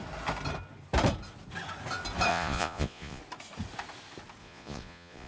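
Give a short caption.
Irregular knocks, clatter and scraping as a steel beer keg and plastic crates are lifted off a porter's carrying frame and handled.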